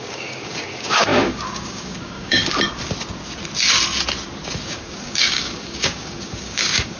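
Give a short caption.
Hands stretching, pulling and kneading thick slime in a glass container, making a dense run of sticky crackles and pops.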